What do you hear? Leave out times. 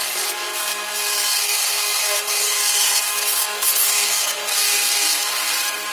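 Electric buffing motor running steadily while a ball peen hammer's steel head is pressed against the spinning buffing wheel charged with white rouge, the final polishing stage: a steady whir with rubbing that rises and falls as the head is worked against the wheel.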